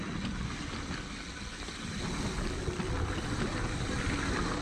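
Mountain bike rolling fast down a dirt trail: steady tyre rumble over the dirt with frequent small rattles from the bike over bumps, and wind buffeting the camera microphone.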